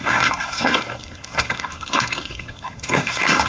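Water splashing and sloshing in a dog's wading pool as a dog moves around in it, in irregular splashes with a sharper, louder one near the end.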